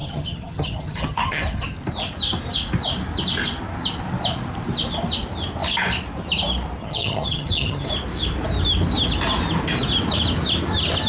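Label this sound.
rooster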